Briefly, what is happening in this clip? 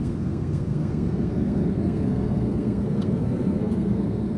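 Steady low drone of engine and airflow noise inside the cabin of a Boeing 787-10 airliner in flight.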